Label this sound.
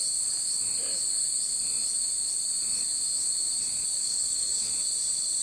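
cicada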